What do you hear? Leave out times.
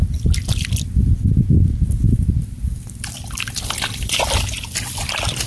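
Hands and bare feet sloshing and squelching in shallow muddy water, with dripping.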